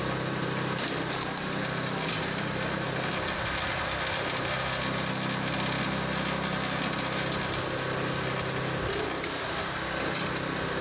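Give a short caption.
SuperSplit flywheel log splitter's small gas engine running steadily, with firewood cracking and splintering as the ram splits it, repeatedly at irregular intervals, and split pieces knocking against the steel table.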